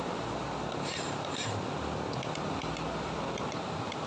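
Toy RC excavator's small electric gear motors whirring as the arm moves, with several short runs of sharp plastic gear clicks.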